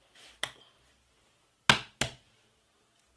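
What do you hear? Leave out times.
A raw egg being cracked.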